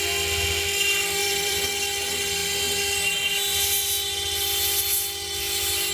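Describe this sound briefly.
CNC router spindle running with a steady whine while its bit mills 5 mm ACM (aluminium composite panel), a harsh cutting hiss over the whine.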